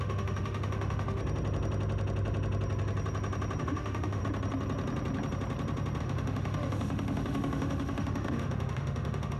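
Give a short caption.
Front-loading washing machine running its service-cycle spin with a half load, the drum and cabinet giving a fast, continuous rattling knock over a low hum.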